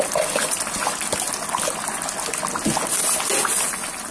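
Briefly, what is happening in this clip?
Dry rice poured into a kazan of simmering duck broth, the grains falling in with a hiss and scattered pops as the broth bubbles.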